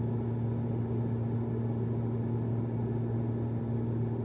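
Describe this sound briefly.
Beechcraft 1900D's Pratt & Whitney PT6A-67D turboprop engine and propeller running steadily on approach, heard from inside the cabin as a loud, even drone with a strong low hum.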